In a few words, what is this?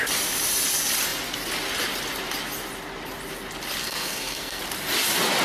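ornithopter wings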